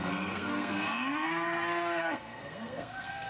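Young beef cattle mooing: a few overlapping calls, then one long, steady moo about a second in, and a shorter moo near the end.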